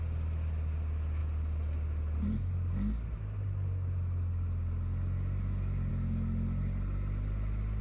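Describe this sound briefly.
A 1942 Autocar M16A1 half-track's White 160AX straight-six petrol engine runs under load as the vehicle drives off, heard from inside the open cab. The engine note rises and steps as it pulls.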